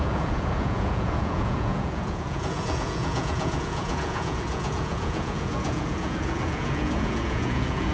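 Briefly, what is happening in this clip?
Tosaden 600-type street tram running, heard from inside the car: a steady low rumble of wheels and motors.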